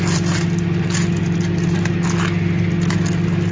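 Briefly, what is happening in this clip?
Metal spoon stirring thick beef stew in a slow cooker lined with a plastic cooking bag: soft scrapes, squelches and crinkles of the plastic. Under it, a steady low machine hum.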